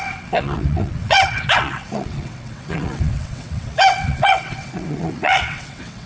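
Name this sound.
dog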